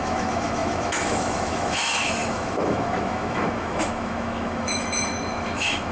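Meitetsu express train running, heard from inside the leading car: a steady hum under several sharp knocks from the running gear, a short hiss about two seconds in, and a brief high ringing a little past the middle.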